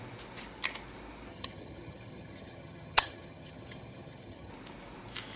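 A few small plastic clicks and knocks as a battery is fitted into a handheld battery-powered milk frother and its battery cap closed, the sharpest click about three seconds in.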